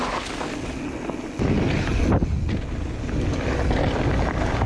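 Wind buffeting the action camera's microphone as a mountain bike rides fast down a dry dirt trail, with the tyres rolling and crackling over dirt and dry leaves. The low wind rumble grows louder about one and a half seconds in.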